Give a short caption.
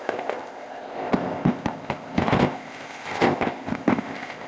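Fireworks going off overhead.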